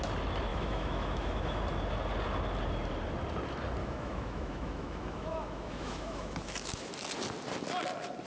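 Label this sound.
tracked vehicle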